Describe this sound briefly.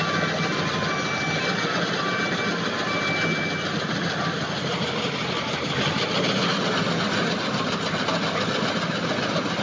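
Combine harvester's diesel engine running steadily with its machinery turning, as the harvester moves through a muddy field.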